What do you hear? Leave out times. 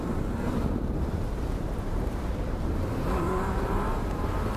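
Honda Hornet's inline-four engine on its stock exhaust, running under way, with heavy wind rumble on the microphone.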